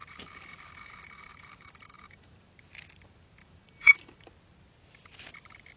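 Steady high-pitched whine from the landed Align T-Rex 600 Pro RC helicopter that cuts off suddenly a little over two seconds in, followed by a single sharp click about four seconds in.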